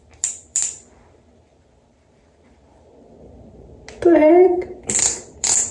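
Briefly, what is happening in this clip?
Twist-up click mechanism of a pen-style cushion lip tint applicator, turned click by click to push the tint up to the brush tip.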